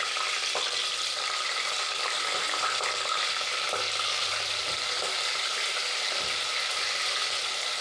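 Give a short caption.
Paneer cubes sizzling steadily as they deep-fry in hot oil in an aluminium pressure cooker.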